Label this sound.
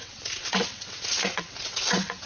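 machete chopping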